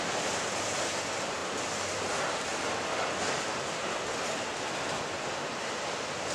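Autorack freight cars rolling slowly past on the track: a steady rushing noise of wheels on the rails.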